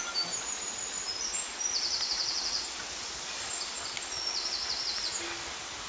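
Small birds singing: scattered short high chirps and two rapid trills, about one and a half and four and a half seconds in, over a faint low rumble.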